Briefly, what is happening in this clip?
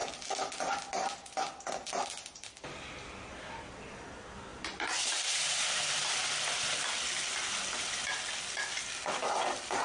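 A spoon stirs a tempering of mustard seeds and curry leaves crackling in hot oil in a metal kadai.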